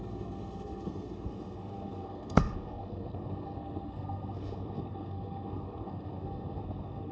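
Steady hum of refrigerated glass-door drink coolers, with a single sharp knock about two seconds in while a beer can is taken from the shelf.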